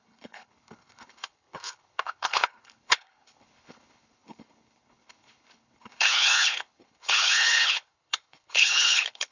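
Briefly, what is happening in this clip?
Small cordless screwdriver whirring in several short runs as it drives the screws of a rebuilt battery pack's case, with handling clicks before.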